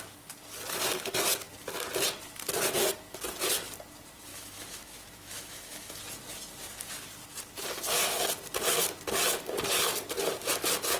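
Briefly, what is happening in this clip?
Hands rubbing and pressing down glued paper onto a cardboard box, quick back-and-forth strokes in several bursts with quieter stretches between, smoothing it so the glue takes everywhere.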